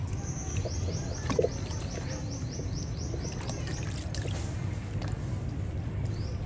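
Macaques splashing and drinking in a plastic bucket of water: small splashes and clicks, with one sharp knock about a second in. A bird calls a fast series of short, falling high notes, about four a second, through the first half, over a steady low background rumble.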